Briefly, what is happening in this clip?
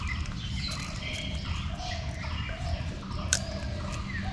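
Several birds calling and chirping over one another.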